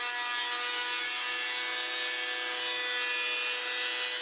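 Electric hand planer running steadily as it planes an oak board: a constant whine over the hiss of cutting wood.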